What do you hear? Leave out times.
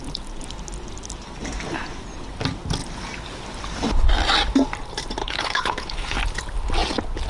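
Water pouring and splashing, with irregular knocks and clatters.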